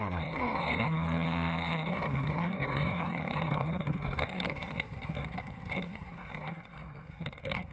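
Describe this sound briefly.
O.S. 1.60FX two-stroke glow engine on a giant-scale RC airplane dying in flight.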